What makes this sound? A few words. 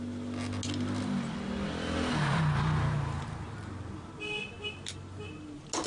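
heatsink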